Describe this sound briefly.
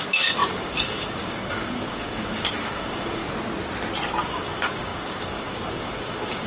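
Metal spoons and forks clinking and scraping on china plates as people eat, a handful of sharp clinks scattered through.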